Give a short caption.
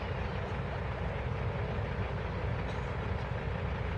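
Semi truck's diesel engine idling steadily, with an even background noise.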